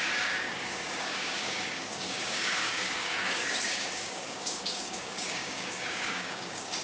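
Shower running, its spray hissing and splashing onto a clothed person and the shower tray, swelling and easing every few seconds.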